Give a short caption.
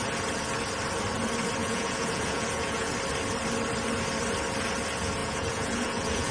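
Three-roll soap refining mill running: a continuous, even mechanical drone with a steady low hum from its motor and roller drive.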